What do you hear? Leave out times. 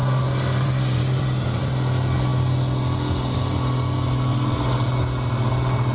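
Valmet farm tractor's diesel engine running hard under full load as it drags a weighted pulling sled.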